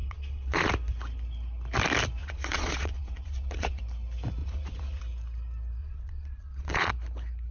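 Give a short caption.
Oracle and tarot card decks being handled.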